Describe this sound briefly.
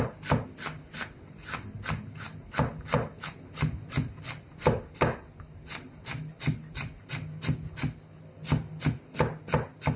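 Kitchen knife chopping a white root vegetable on a cutting board.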